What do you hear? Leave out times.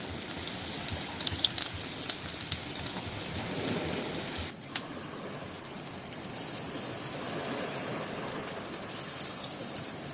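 Food sizzling in a frying pan on a portable gas stove as it is stir-fried.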